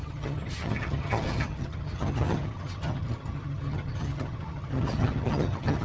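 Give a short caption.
Automated side-loader garbage truck collecting recycling carts: its diesel engine runs throughout, with repeated bangs and knocks as the hydraulic arm lifts, shakes and sets down carts. A few short high-pitched squeals come between pickups.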